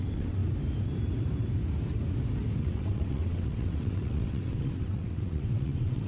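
Many motorbike and scooter engines idling together in a packed queue of traffic: a loud, steady, low rumble.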